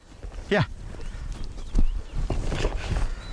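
Footsteps on a dirt track: an irregular run of soft thuds and knocks, with a short shouted call just before half a second in.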